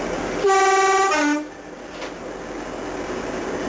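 Diesel locomotive's two-tone horn sounded from inside the cab: a high note for about half a second, then a briefer lower note, over the steady running of the engine.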